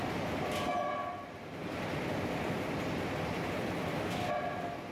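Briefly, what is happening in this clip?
Loud, steady clatter of textile mill machinery running.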